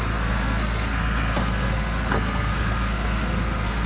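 An engine idling steadily with an even low drone.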